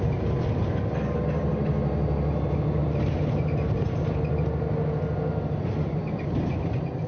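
Diesel engine of a Scania L94UB bus pulling steadily under way, heard from inside the passenger cabin, with road noise and light interior rattles. The engine note eases slightly near the end.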